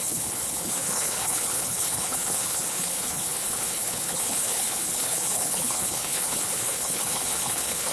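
Flour-coated chicken pieces deep-frying in hot oil in a kadhai: a steady sizzle with faint crackling.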